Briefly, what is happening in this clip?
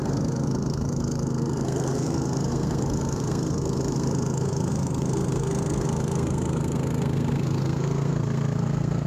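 Gas two-stage snowblower engines running steadily under load while blowing deep snow.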